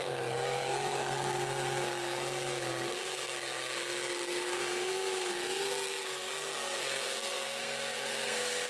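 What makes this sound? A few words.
truck engine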